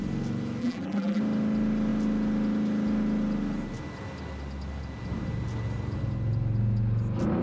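A Chevy Blazer's LSX V8 engine pulling under way with a steady drone. It eases off about three and a half seconds in, then builds again and is loudest near the end.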